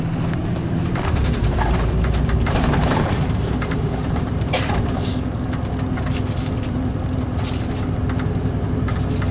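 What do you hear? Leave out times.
Diesel engine of a Nissan Diesel Space Runner UA city bus heard from inside the cabin, running as the bus moves through city traffic, with frequent rattles and knocks from the body and fittings.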